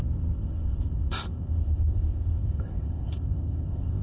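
Steady low rumble of a car's engine and road noise heard inside the cabin, with a brief sharp click about one and a half seconds in and a fainter one near the end.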